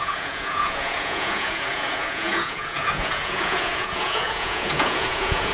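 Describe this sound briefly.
Kitchen faucet spray hissing and splashing onto a freshly bored twin-cylinder two-stroke cylinder block in a stainless steel sink, with a brush scrubbing in the bores and a few knocks of the block against the sink.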